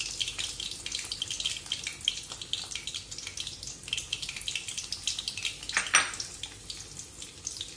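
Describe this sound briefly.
Eggs frying in hot oil in a wok: a steady sizzle full of small crackles and spits.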